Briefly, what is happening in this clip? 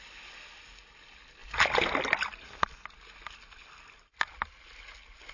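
Ocean water rushing and spraying past a GoPro camera as a surfer rides a small wave, a steady wash of water noise.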